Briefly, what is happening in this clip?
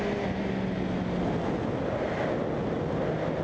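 Suzuki Bandit's inline-four engine running at road speed, heard from the rider's seat under heavy wind noise on the microphone.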